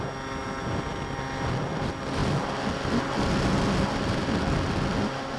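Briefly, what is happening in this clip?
Model aircraft's motor and propeller heard from an onboard camera, giving a steady whine, with wind buffeting the microphone as it flies and banks.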